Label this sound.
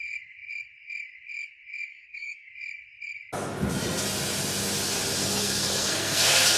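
sizzling pan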